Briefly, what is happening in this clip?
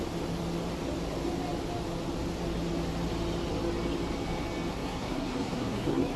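Tokyo Metro Ginza Line 1000 series train pulling out of an underground platform: a steady hum from its motors over a low rumble of wheels as it gets moving.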